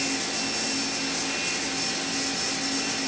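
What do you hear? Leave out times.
Okuma MB-5000HII horizontal machining center running, its spindle turning a small cutter at the workpiece: a steady whine of several held tones over an even hiss.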